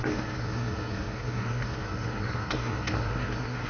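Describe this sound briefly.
Metal spatula and wooden spoon scraping and tapping against a ceramic-coated frying pan as a cake of fried yellow sticky rice is lifted and turned over. A few light clicks come at scattered moments over a steady low background.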